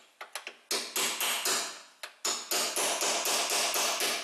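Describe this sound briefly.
Ball-peen hammer rapidly tapping a steel punch to drive ground-out steel-core rivets through the rear door's sheet metal.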